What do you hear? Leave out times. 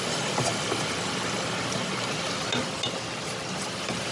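Mushrooms, capsicum and onion in masala with a little water, sizzling steadily in a non-stick kadai while a wooden spatula stirs them.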